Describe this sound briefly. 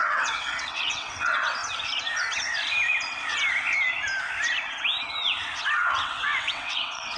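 Several birds calling outdoors.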